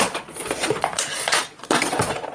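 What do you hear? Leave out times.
Small plastic toy pieces clicking and clattering as they are handled and pulled from a cardboard packaging insert.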